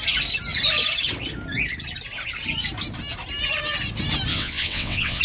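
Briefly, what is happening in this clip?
A flock of zebra finches chirping, with many short calls overlapping in a steady, unbroken chatter.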